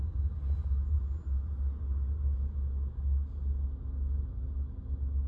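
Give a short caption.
Steady low rumble of a moving car heard from inside the cabin, the road and driving noise of the car ride.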